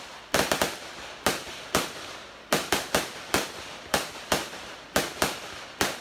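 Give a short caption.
Fireworks display.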